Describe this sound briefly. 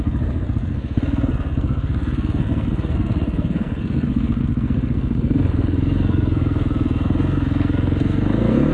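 Enduro motorcycle engine running steadily under way.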